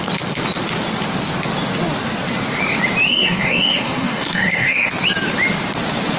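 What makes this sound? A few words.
coypu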